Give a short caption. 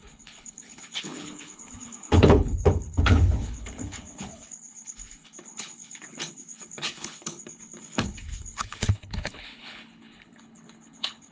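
Knocks and clunks of a sandblasting cabinet being loaded and shut.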